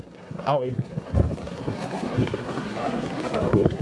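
Wind buffeting a handheld microphone outdoors, building to a steady rush about one and a half seconds in, with scattered voices of people nearby.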